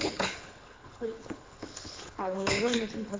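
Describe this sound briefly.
Tableware clinking at a meal.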